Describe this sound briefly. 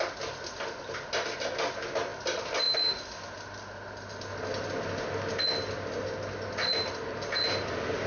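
Kitchen items being handled at the counter: scattered light clicks and knocks.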